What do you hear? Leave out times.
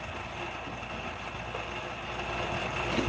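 Steady background hum and hiss of room noise.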